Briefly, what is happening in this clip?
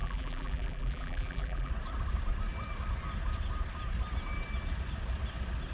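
Gusty wind rumbling on the microphone in open country, with faint calls of small birds.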